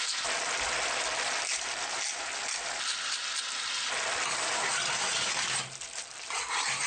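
Brown mushroom sauce bubbling hard in a frying pan, an even sizzle full of small popping bubbles as it reduces and thickens. Near the end a metal spoon stirs it, scraping and clinking in the pan.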